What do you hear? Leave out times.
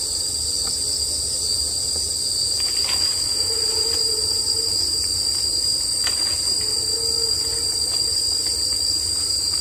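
Steady insect chorus, crickets or cicadas, holding two high, unbroken pitches.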